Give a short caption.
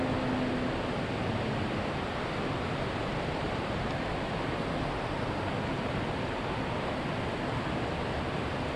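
Steady rushing noise of wind and flowing river water.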